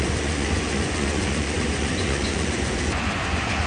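Diesel locomotive engine running at the head of a passenger train, a steady low rumble.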